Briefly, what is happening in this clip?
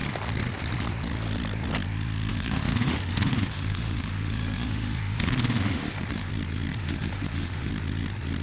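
A vehicle engine running steadily at low speed while moving a trailer, with the trailer rattling, clattering and scraping throughout.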